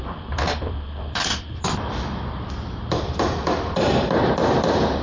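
Hammer blows on steel front-suspension parts of the car: a few spaced strikes, then a quicker run of about seven ringing blows at roughly three a second in the second half.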